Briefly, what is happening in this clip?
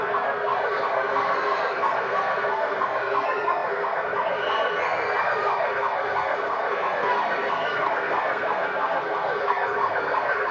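School seismic alarm siren sounding without a break, a fast, repeating warble, warning that an earthquake is under way.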